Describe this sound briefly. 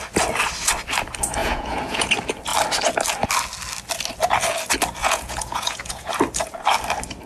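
Close-miked biting and chewing of crunchy fried food: a dense, irregular run of crisp crunches with wet chewing in between.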